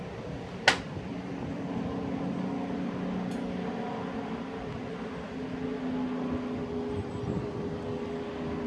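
A steady machine-like hum with a few drifting tones over a noisy background, and one sharp click about half a second in.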